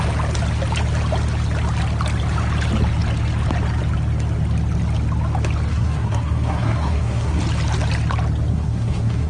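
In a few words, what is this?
water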